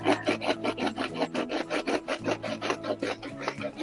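A bread knife sawing back and forth through the crust of a hot, freshly baked loaf of bread, in quick, even rasping strokes, about four or five a second.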